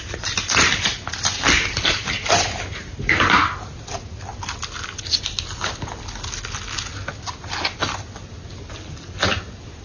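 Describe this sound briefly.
Thin plastic slime cups crinkling and crackling as they are handled, squeezed and pulled apart, with sticky slime peeling out of them. The irregular crackles come in two busy spells, with quieter handling between.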